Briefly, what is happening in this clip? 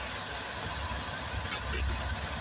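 Mutton keema sizzling gently in a pot on the stove: a faint, steady hiss with a low rumble underneath.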